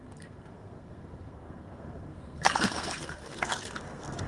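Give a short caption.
Lake water splashing and sloshing as a carp is released from a wet retaining sling.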